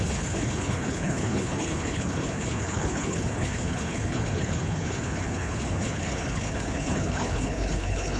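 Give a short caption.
Empty Union Pacific coal hopper cars rolling past on steel wheels: a loud, steady rail rumble with wheel clatter and a thin high ringing.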